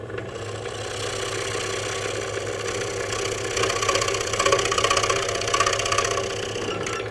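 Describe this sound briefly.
Scroll saw running with a steady rattling chatter as its blade cuts dovetails in a thin board.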